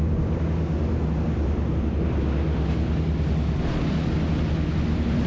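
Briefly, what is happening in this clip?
Charter fishing boat's engine running under way, with water rushing past the hull in its wake and wind on the microphone. The low engine note shifts now and then as the throttle changes.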